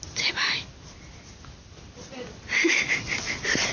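A person whispering: two short, breathy whispered bursts, about half a second in and about three seconds in, with quiet between. A sharp click near the end.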